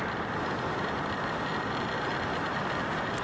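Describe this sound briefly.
Steady, even rushing outdoor noise.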